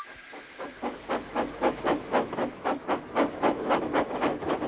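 Steam locomotive chuffing as it pulls away, after a brief whistle toot at the start. The puffs begin slowly and settle into a regular beat of about four a second.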